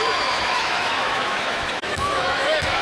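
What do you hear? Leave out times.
Arena crowd murmur with scattered voices during free throws, broken by a few thuds of a basketball bouncing on the hardwood court.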